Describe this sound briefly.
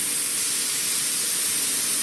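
A few light clicks.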